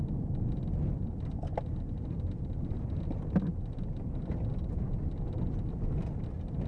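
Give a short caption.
Steady low road and engine rumble of a moving police patrol car, heard from inside the cabin on its dashcam.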